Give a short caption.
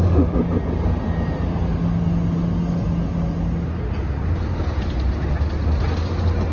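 City street traffic dominated by CNG-powered transit buses.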